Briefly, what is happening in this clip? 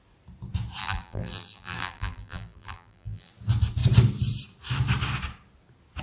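A large cleaver cuts through raw pumpkin on a wooden chopping board, making repeated crunching and knocks of the blade.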